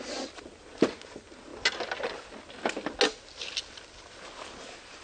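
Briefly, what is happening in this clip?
Footsteps through dry grass and leaves, with fishing gear being handled and set down: rustling broken by scattered clicks and knocks.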